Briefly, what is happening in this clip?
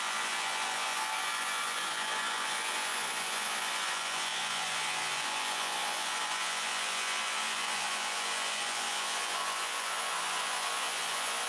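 Corded reciprocating saw cutting through a 1 1/2-inch metal antenna mast pipe. The blade runs steadily and without pause.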